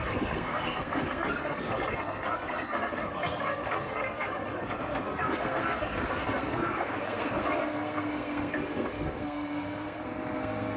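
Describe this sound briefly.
Case 9040B crawler excavator working.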